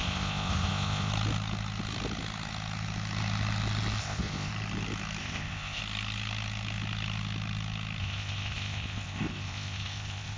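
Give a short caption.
Fiat 450 tractor's diesel engine running steadily under load while pulling a seed drill.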